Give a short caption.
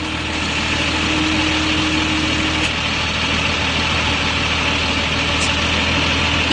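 Heavy military armoured trucks' diesel engines running and labouring over rough ground.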